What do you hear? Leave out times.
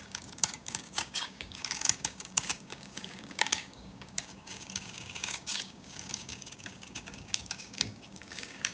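Knife cutting and shaving a bar of hard, dry soap: a steady run of sharp cracks and crunches as chips break off, with stretches of dry scraping in between.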